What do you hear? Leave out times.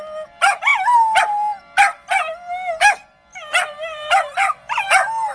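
A dog howling, yipping and barking along with an outdoor tornado warning siren. The siren holds a steady tone.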